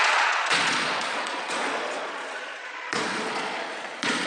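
A basketball bouncing on a hard sports-hall floor: a few separate sharp bounces, about a second in, about three seconds in and again near the end, each echoing around the large hall.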